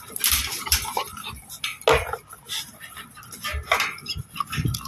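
Wire-mesh dog pen panel clinking and rattling in scattered short knocks as dogs paw and push against it, with a few sharper clicks about two and four seconds in.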